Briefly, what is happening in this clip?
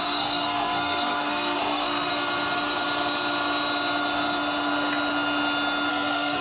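Radial arm drilling machine's spindle and gear head running at a steady speed, a steady mechanical whine with several fixed tones.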